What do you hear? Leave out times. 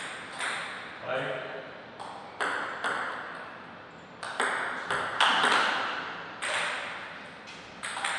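Table tennis rallies.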